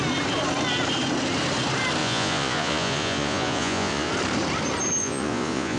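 A procession of motorcycles riding slowly past, many engines running together in a steady, loud mix, with spectators' voices mixed in.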